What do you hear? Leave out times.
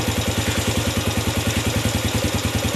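Yamaha Vega ZR single-cylinder four-stroke motorcycle engine being kick-started. A few sharp knocks come as it is kicked.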